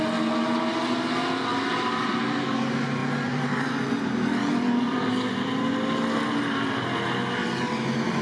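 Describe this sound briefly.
GT3 race car engines at full throttle through a corner, several cars overlapping: repeated rising revs broken by upshifts as they accelerate away, one car after another.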